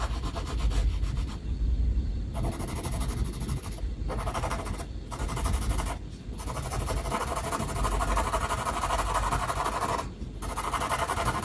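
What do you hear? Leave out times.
Pencil scratching and rubbing on paper, faint, in runs of strokes broken by short pauses.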